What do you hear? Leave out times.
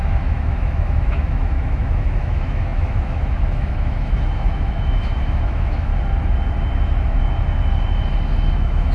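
Steady low rumble of ship engines, with a faint steady high whine over it.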